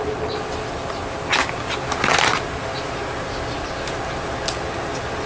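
Handling noise of plastic packaging: two short rustles about one and two seconds in as an electrode pad is lifted from its clear plastic tray, with a few faint ticks.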